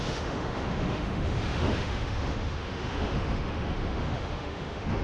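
Wind buffeting the microphone, with surf washing against the rocks of a breakwater; a dense, steady noise that swells a few times.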